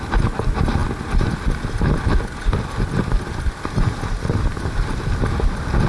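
Mountain bike on a rough dirt trail: irregular knocks and rattles as the bike goes over roots and ruts, over a low rumble.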